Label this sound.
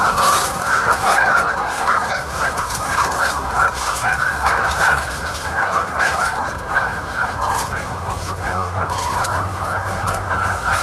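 goose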